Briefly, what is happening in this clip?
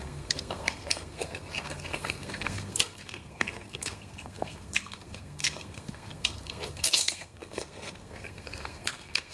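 Close-up eating sounds: chewing and biting on cooked mud crab and tiger prawn, with many short, sharp clicks and crunches of shell.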